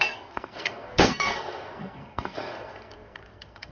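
Two gunshots from a cowboy action shooting long gun, one at the start and one about a second and a half later. Each is followed by a short metallic ring that fades, the sound of steel targets being hit.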